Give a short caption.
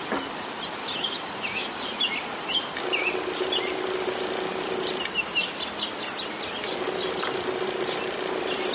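Small birds chirping and twittering over a faint rural background.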